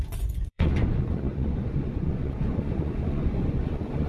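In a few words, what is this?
wind noise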